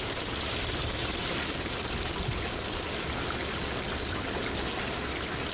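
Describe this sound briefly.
Steady splashing of a small garden-pond waterfall.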